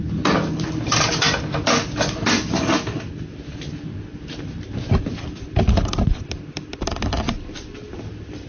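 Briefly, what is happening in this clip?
Irregular metal clicks and clanks from a folding steel chop-saw stand being handled, unfolded and set up on its legs.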